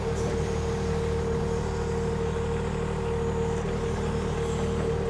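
Kubota diesel engine of a KYMRON XH26 mini excavator running at idle while the machine digs. A steady low drone with a held whine over it.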